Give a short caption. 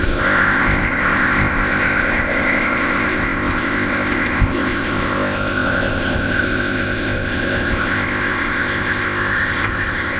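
Dirt bike engine running hard at steady high revs, heard from a camera mounted on the bike, its pitch wavering slightly with the throttle.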